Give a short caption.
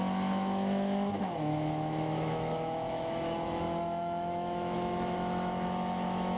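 A VW Fusca (Beetle) race car's air-cooled flat-four engine at racing speed, heard from inside the cabin. Its note climbs as the car accelerates and drops sharply at each gear change, several times over.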